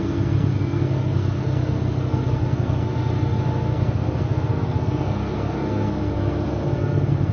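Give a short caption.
Truck engine running steadily in a low drone, its pitch shifting slightly.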